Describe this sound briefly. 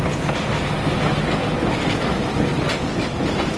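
Passenger coaches of a diesel-hauled train rolling past close by, their wheels clicking and clattering over the rail joints.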